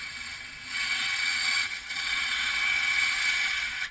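Bandsaw running and cutting through 2-inch Schedule 40 PVC pipe: a steady low running noise, then a much louder cutting noise from a little over half a second in, which drops away shortly before the end as the blade comes through.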